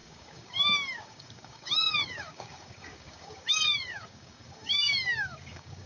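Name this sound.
kitten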